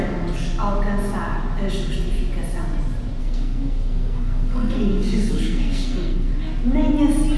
porto, capela das almas - mass celebration
porto, capela das almas, mass celebration